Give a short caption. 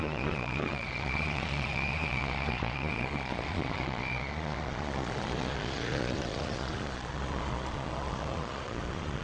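Motorcycle engine running at low speed while riding between lanes of stopped cars, with wind noise on the microphone and surrounding traffic.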